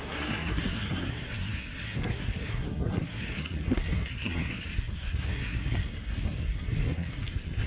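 Wind buffeting the microphone of a mountain bike descending a dirt singletrack, over a steady rumble of tyres on the trail, with scattered knocks and rattles from the bike over bumps.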